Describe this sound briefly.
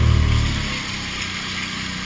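Motorboat engine passing by.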